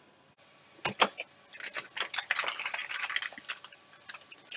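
Clear plastic packaging crinkling and crackling as it is handled: an irregular run of sharp crackles and clicks starting about a second in, busiest in the middle and thinning out near the end.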